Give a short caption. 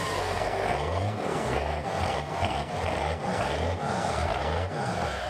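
Cummins diesel in a first-generation Dodge Ram pickup, revving hard and dropping back again and again, its pitch rising and falling about a dozen times as the truck drives through mud.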